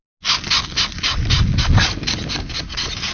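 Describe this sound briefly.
Beef legs being scraped clean: repeated rasping strokes in several short takes, broken by abrupt cuts to silence.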